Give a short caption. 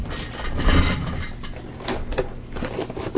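A stack of baseball cards being flipped through by hand: cardstock sliding and rustling against cardstock, with a few sharp clicks or taps.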